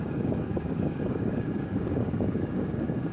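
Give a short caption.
Motor vehicle travelling along a road, its engine running steadily under a rough rumble that swells and eases.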